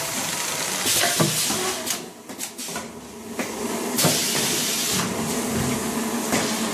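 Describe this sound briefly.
Vertical form-fill-seal packaging machine running.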